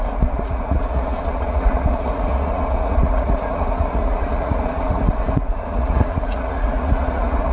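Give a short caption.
Steady rushing outdoor background noise with many irregular low thumps.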